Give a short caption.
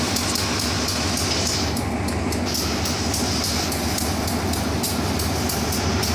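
Diesel-electric locomotive passing slowly at close range, its engine running with a steady low hum.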